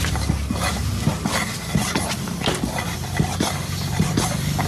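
Bicycle tyre being inflated with a cycle air pump: a string of irregular clicks and short puffs of air from the pump strokes, two or three a second.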